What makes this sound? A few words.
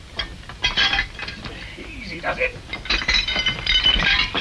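broken china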